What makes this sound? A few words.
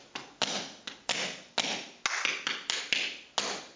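tap shoes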